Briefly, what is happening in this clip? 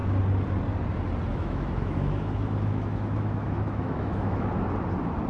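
Steady motor and traffic-like noise with a low engine hum.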